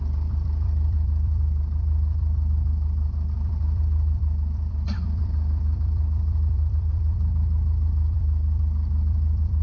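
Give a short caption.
Cessna 152's four-cylinder Lycoming engine and propeller running at low taxi power, a steady low drone.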